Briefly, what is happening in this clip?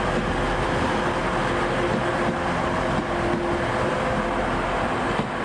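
A train running at a station platform.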